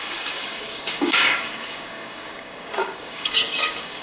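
A few light clinks of a utensil against a dish: one sharper clink about a second in, then two fainter ones.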